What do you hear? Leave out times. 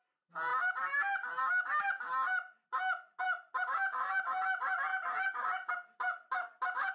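Carlson short-reed goose call blown hard and fast.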